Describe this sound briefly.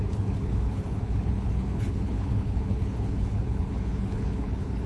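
Large ferry engines running steadily, a low hum with one level pitch.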